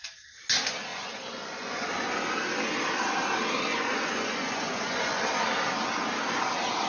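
Hand-held hair dryer switched on with a click about half a second in, blowing steadily, and cut off near the end.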